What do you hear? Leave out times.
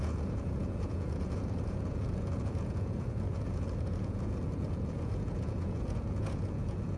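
Airbus A320 jet engines heard from inside the cabin over the wing. They run at low power with a slowly rising whine.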